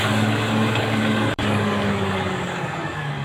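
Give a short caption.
Caterpillar D6R XL bulldozer's diesel engine running steadily under load as it pushes earth.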